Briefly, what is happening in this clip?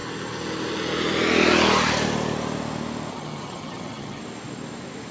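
A motor vehicle passing by.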